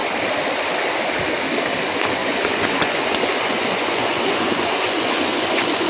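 Steady rush of running water, like a stream or irrigation channel flowing, with a few faint clicks about two to three seconds in.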